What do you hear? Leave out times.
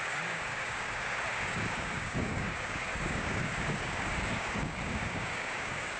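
Heavy tropical rain pouring down, a steady loud hiss of rain on the street and roofs.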